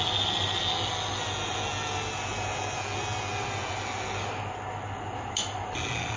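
Small electric headlight-leveling motor whirring with a faint high whine as it tilts a bi-LED projector down, stopping about four and a half seconds in. A sharp click follows about a second later.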